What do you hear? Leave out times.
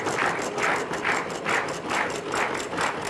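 Game-show prize wheel spinning, its pointer clicking against the pegs on the rim.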